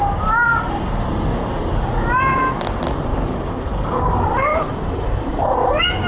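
A domestic cat meowing: about four short calls a couple of seconds apart, over a steady low background rumble.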